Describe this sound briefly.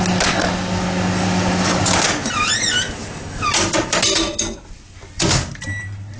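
Electric fan oven humming steadily while bread goes in, with clicks and clunks of the oven door and trays.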